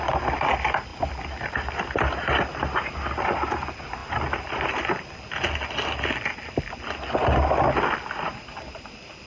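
A cardboard snack-cake box being torn and pulled open by hand: irregular rustling and crackling, with a couple of sharp tearing snaps about two seconds in.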